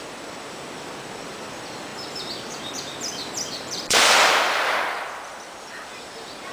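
A single gunshot about three and a half seconds in, sharp and loud, its echo dying away over about a second and a half. Before it, a bird chirps a quick run of high notes.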